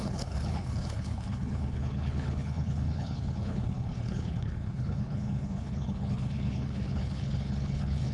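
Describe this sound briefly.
Stadium Super Truck race truck engines running, a loud, steady low engine drone throughout.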